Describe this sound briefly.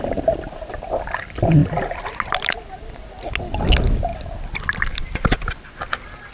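Swimming-pool water heard from underwater, muffled: faint gurgling and sloshing with scattered sharp clicks and knocks.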